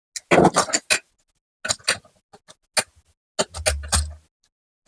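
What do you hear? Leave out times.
Scattered small metallic clicks and taps of a screwdriver, wire and receptacle as a ground wire is fastened under the outlet's green ground screw.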